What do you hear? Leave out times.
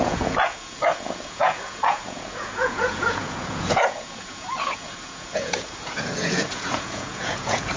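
A group of Shar-Pei dogs scuffling and barking.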